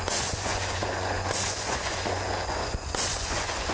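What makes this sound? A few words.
fireworks battery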